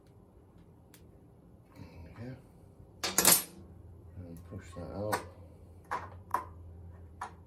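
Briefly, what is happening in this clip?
Spanners clinking on the steel axle nut and hub of a moped's rear wheel as the 17 mm axle lock nut is worked loose: sporadic sharp metallic clicks.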